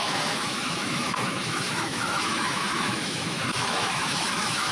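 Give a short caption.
Water hissing from a hose spray nozzle, rinsing a fillet knife over a plastic cutting tray.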